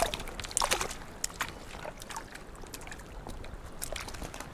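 Light, irregular water splashing and trickling: a string of small sharp splashes over a faint steady wash.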